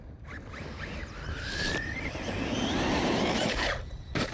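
Traxxas Sledge brushless electric RC monster truck driving hard on dirt: a short rising motor whine and the rush of tires on dirt build to a peak about three seconds in. Then come a few sharp knocks near the end as the truck lands off a jump.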